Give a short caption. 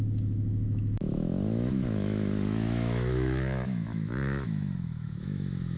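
Ford F-150 pickup's engine running at a steady drone, heard from inside the cab.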